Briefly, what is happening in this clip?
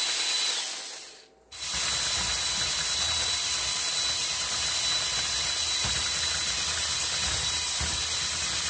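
Scale-model truck's electric motor driving the steel cardan shaft, homemade universal joints and gears: a steady mechanical whirring with a constant high whine.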